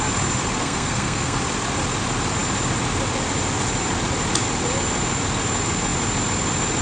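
Fire engine running steadily, an unbroken engine noise with a thin steady high tone over it. A brief click about four seconds in.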